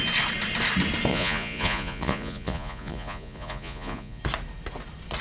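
A utensil knocking and scraping irregularly against a plastic mixing bowl as a thick cream mixture is stirred by hand.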